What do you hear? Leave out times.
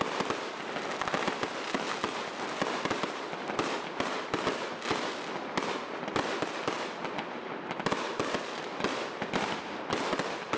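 Fireworks display in a rapid, unbroken barrage.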